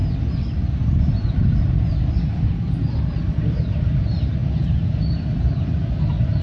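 Small birds chirping repeatedly in quick, short downward-sweeping notes over a steady low rumble.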